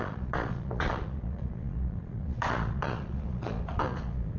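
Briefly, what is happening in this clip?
Table tennis ball being served long and fast: sharp clicks of the paddle striking the ball and the ball bouncing on the table, coming in quick groups of two or three, several serves in a row. A steady low hum runs underneath.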